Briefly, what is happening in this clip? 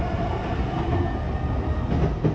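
Sotetsu 20000 series electric train running, heard inside the passenger car.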